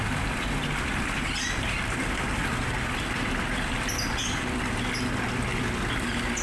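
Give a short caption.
Birds in an aviary chirping and calling.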